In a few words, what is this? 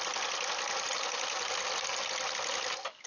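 sewing machine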